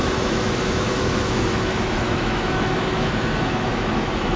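Steady hum of powered-up machine-shop equipment, with a constant mid-pitched tone running through it. A high hiss fades out about two seconds in.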